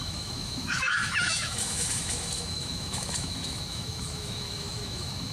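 A steady, high insect trill runs throughout. About half a second in, a short rough call lasting about half a second cuts across it and is the loudest sound here.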